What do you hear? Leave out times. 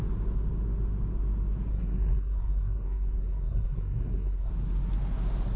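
Nissan NV200's 1.5 dCi four-cylinder diesel engine and road noise during steady driving.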